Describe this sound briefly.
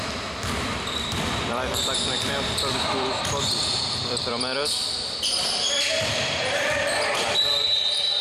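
Basketball game sounds in a large gym hall: the ball bouncing on the wooden court amid short knocks and players' voices calling out.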